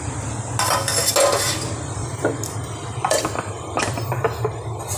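Plates and dishes being handled on a stone countertop: a few sharp clinks and knocks, the loudest about one and a half seconds in, over a low steady hum.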